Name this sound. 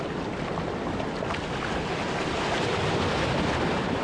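waves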